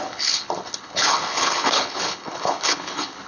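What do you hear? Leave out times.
Handling noises: paper rustling.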